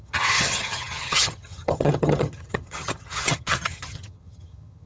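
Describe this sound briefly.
White cardboard phone-packaging boxes and trays being handled, with repeated taps and knocks as pieces are set down and scraping as box parts slide against each other.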